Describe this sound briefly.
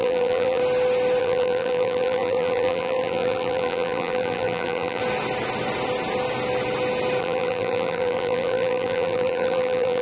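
Four-side planer moulder running: a steady machine hum with one strong held tone, its loudness swelling and easing a little.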